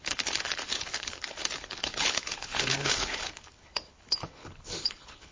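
Clear plastic parts bags crinkling and rustling as gloved hands rummage through them, with a few small clinks of the metal hardware inside around four seconds in.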